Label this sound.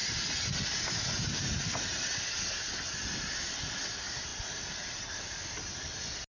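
steam locomotive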